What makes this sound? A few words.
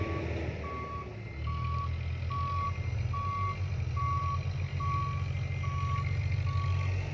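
reversing alarm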